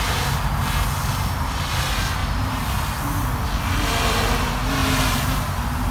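Steady outdoor background noise: a low rumble with an even hiss, with a faint steady hum coming in during the second half.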